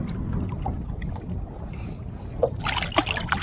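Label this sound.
fish splash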